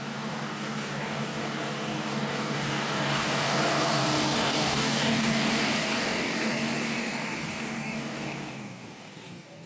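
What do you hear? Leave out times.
A bus passing close by on a slush-covered road.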